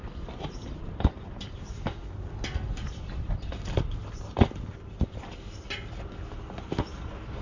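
Hands working a Maxxis tubeless mountain-bike tyre onto its rim: irregular sharp clicks and knocks, the loudest about one, four and six and a half seconds in, over a low steady rumble.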